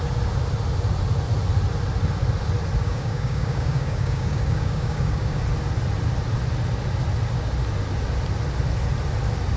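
Steady low rumble with a hiss over it and a faint even hum underneath, unchanging throughout.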